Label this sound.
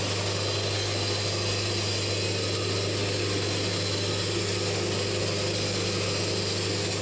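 sawmill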